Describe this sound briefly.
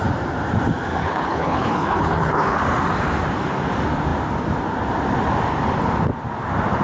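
Tatra T3 tram approaching along street track, a steady rolling and running noise mixed with road traffic.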